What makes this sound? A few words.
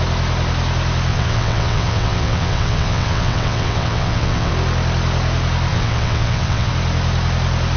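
aircraft engine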